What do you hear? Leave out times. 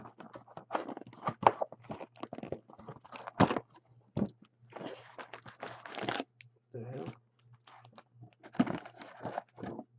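A cardboard trading-card box being torn open by hand, with tearing and crinkling of its wrapping and cardboard and several sharp knocks as packs are pulled out and set down on the table.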